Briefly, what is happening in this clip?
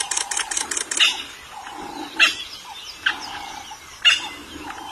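Wild birds calling: sharp single chirps at irregular intervals over a steadily repeating lower call.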